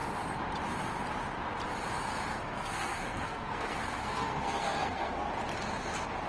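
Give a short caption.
Steady roadway traffic noise, an even rush with a low rumble under it.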